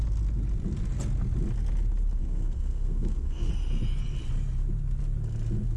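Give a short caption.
Small car's engine running low and steady with a rumble in the cabin as the car rolls slowly over a rough dirt track, with a few scattered knocks.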